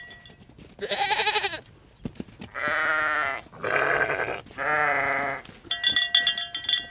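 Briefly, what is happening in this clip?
Sheep bleating: a series of long, wavering bleats, one after another, through the first two thirds.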